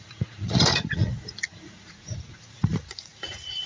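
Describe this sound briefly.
Close-up eating by hand: wet chewing and lip smacks, with fingers squishing and mixing rice and dal on a steel plate, in a string of short irregular clicks.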